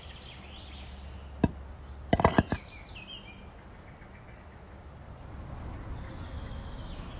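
Outdoor street ambience: a steady low rumble with birds chirping in short, quick high trills every few seconds. A sharp click comes about a second in and a brief knock a second later, the loudest sound here.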